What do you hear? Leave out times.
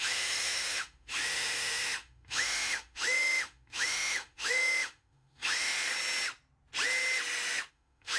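Two Makita 18V cordless rivet tools, the DRV150 and DRV250, pulling rivets in a speed test.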